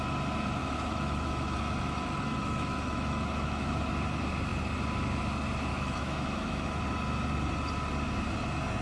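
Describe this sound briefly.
Truck-mounted concrete boom pump's diesel engine and hydraulics running steadily, with a constant high tone over the low drone.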